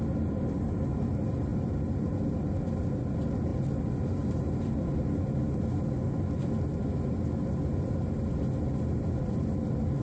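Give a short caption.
Airbus A319 cabin noise heard from a window seat by the wing: the steady, even roar of the jet engines and airflow while climbing at low altitude after takeoff.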